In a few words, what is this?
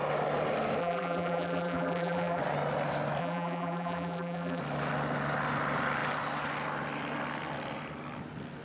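engine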